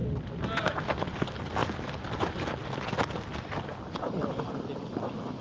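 Many quick, irregular footfalls from a group of players bounding on a rubber running track, with indistinct voices in the background.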